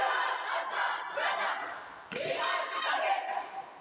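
A group of voices shouting together in unison, in two loud bursts of about two seconds each, the second starting a little past two seconds in.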